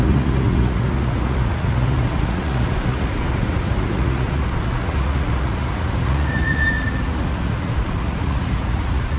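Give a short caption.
City street traffic.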